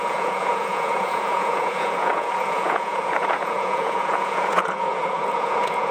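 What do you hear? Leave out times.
Steady rushing noise of a road bicycle ridden at speed: wind over the bike-mounted microphone and tyres running on asphalt, with a steady thin whine underneath.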